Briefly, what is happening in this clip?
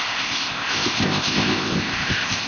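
Massey Ferguson 6190's six-cylinder diesel engine running steadily under load while pulling a Welger AP830 small square baler through a straw row, getting gradually louder.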